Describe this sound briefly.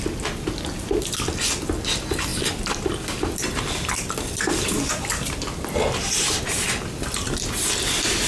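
People chewing rice and beef curry with their mouths, with a run of short, wet smacks and clicks from the chewing and from eating by hand.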